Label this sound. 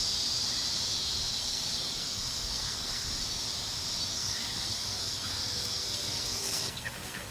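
insects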